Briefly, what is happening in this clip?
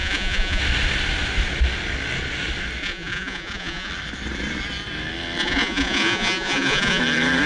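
Suzuki RM250's single-cylinder two-stroke engine revving hard and falling back again and again as the bike is raced around a motocross track, heard from the bike's onboard camera.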